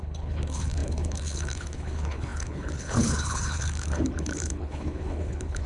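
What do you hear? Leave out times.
Spinning reel working against a hooked fish.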